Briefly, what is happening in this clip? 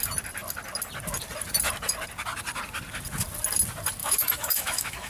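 Two dogs play-wrestling mouth to mouth, panting and making scuffling noises in uneven spurts.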